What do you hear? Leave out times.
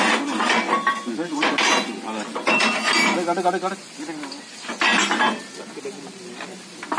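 Iron implement parts being stacked onto a motorcycle's carrier, clanking and clinking against each other and the metal frame in irregular knocks, some of which ring briefly.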